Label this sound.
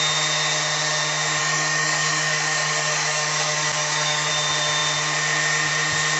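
orbital sander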